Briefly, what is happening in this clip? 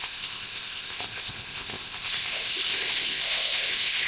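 Pieces of catfish frying in hot oil in an iron wok, a steady sizzle with the scrape and clink of a metal spatula turning and lifting them out.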